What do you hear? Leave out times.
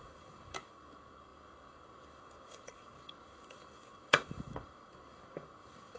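A butcher's knife cutting a wing off a whole raw chicken on a wooden cutting board, with a faint steady hum behind.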